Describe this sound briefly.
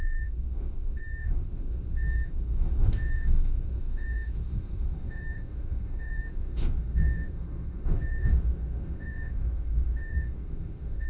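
Inside the driver's cab of a Vario low-floor tram running slowly.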